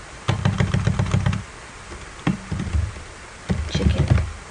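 Typing on a computer keyboard: quick runs of key clicks in about three short bursts with brief pauses between them.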